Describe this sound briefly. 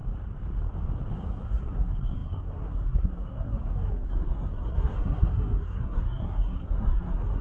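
Airflow rushing and buffeting over the microphone of a camera carried on a flying RC model plane: a steady, dense rumble of wind noise.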